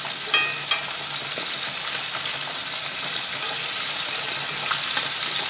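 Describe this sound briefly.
Chicken breasts sizzling in olive oil and butter in a cast iron skillet, a steady frying hiss.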